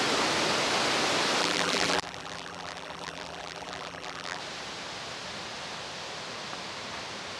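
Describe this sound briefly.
Rushing water of a mountain stream, a steady, loud roar.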